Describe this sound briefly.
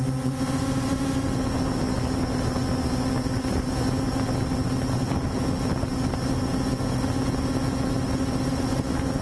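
DJI Phantom 2 quadcopter's electric motors and propellers buzzing in flight, heard up close from the camera slung beneath it. The buzz holds one steady pitch.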